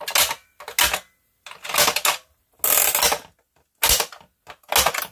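Plastic pop-up toy being worked by hand: about eight sharp plastic clicks and clacks as buttons are pressed and the spring-loaded animal lids snap up and shut. About two and a half seconds in there is a longer rattling clatter.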